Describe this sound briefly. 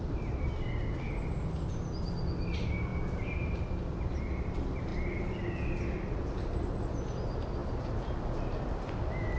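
Steady low rumble of distant city traffic, with small birds chirping and calling repeatedly in short notes over it.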